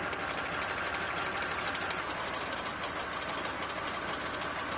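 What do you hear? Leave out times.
Tank's 38.8-litre V12 diesel engine running steadily, its tone shifting a few times. The owner thinks a few cylinders are not firing, from lack of compression or from the injectors or fuel pump.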